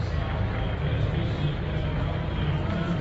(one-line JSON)
{"title": "Golecin district, speedway racing stadium - speedway race", "date": "2016-05-01 17:27:00", "description": "(binaural). one round of speedway race. fans cheering, racers being introduced, roar of the engines, announcer summarizes the race. (sony d50 + luhd PM-01Bins)", "latitude": "52.43", "longitude": "16.89", "altitude": "83", "timezone": "Europe/Warsaw"}